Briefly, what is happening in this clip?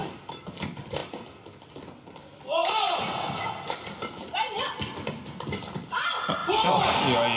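Badminton doubles rally.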